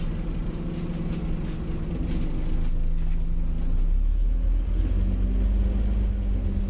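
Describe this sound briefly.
Interior of a Scania OmniCity N230UD double-decker bus, its diesel engine running with a steady low hum as the bus moves.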